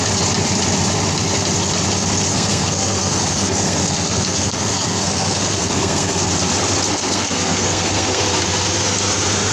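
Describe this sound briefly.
FMWorld crawler combine harvester running steadily as it moves through a rice paddy: a constant diesel engine drone mixed with mechanical whirring, with no change in pace.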